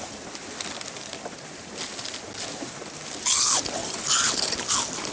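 Sea water washing and splashing around a small boat on open water: a steady wash with several short splashes in the second half.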